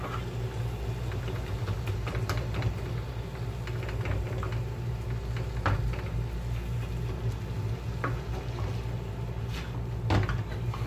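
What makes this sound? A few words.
spatula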